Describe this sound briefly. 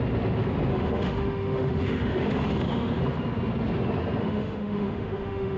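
Inside a Mercedes-Benz O345 Conecto city bus with a Voith automatic gearbox.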